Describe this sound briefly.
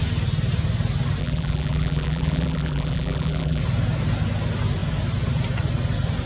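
Steady low mechanical drone like an idling engine, with an even hiss above it.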